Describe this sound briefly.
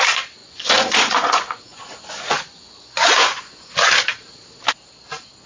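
Machete blade scraping and striking green bamboo poles in bursts of rasping strokes and short knocks, over a steady chorus of crickets and other insects.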